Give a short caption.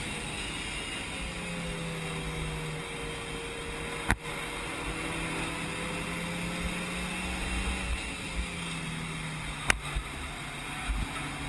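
Mitsubishi Lancer Evo VI Tommi Mäkinen's mechanically stock turbocharged 2.0-litre four-cylinder engine, heard from inside the cabin on track. The engine note rises in pitch under acceleration and drops away when the driver lifts, over and over.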